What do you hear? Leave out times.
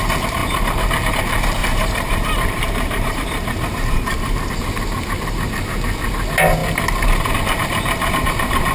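Crawfish trap being hauled out of shallow marsh water over an aluminum skiff's side: water splashing and running off the mesh.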